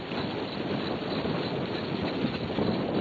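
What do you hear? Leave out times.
Dog cart rolling fast behind a sled-dog team over a path covered in fallen leaves: a steady rushing of wheels through leaves and grit, with irregular crackles and knocks from the cart, and wind buffeting the microphone.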